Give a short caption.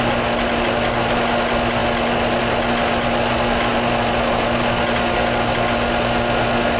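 Steady low hum of a small fan running, with faint scattered ticks as a soldering iron heats flux and solder on the copper pads of an LED light strip.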